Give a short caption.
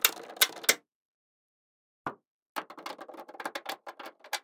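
Small magnetic balls clicking and rattling against each other as a sheet of them is peeled up and folded, in bursts of rapid clicks with a few sharper snaps, separated by silent gaps.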